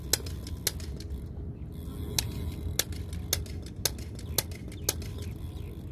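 A series of sharp, evenly spaced clicks, about two a second, pausing once for about a second and a half, over a steady low rumble.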